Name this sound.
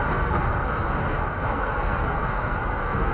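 vehicle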